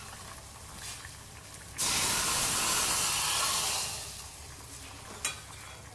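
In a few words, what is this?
sizzling tempering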